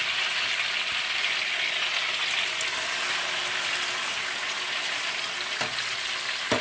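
Sliced onions and chopped tomatoes frying in hot vegetable oil in a big pot: a steady sizzling hiss. Two short knocks come near the end.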